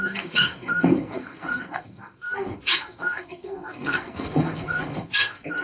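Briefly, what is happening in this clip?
Birds calling.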